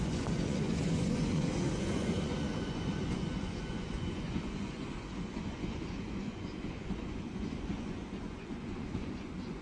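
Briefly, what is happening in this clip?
Z 50000 Francilien electric multiple-unit trains running past: a steady rumble of wheels on rail with high whining tones that glide up and down in pitch.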